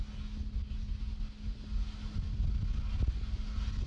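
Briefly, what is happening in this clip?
Launch-pad ambience around a fuelled Falcon 9 venting vapour: a steady low rumble with a constant hum.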